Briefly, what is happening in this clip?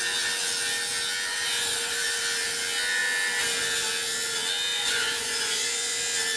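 Hitachi jointer-planer running, its cutterhead shaving timber fed across it.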